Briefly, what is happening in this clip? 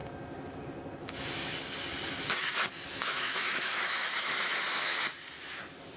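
Hammer blows on a punch against the pulley of a seized 1969 Cadillac Eldorado air-conditioning compressor held in a vise.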